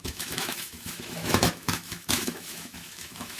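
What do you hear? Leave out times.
Plastic mailing bag crinkling as a knife cuts at its packing tape and hands pull at the plastic.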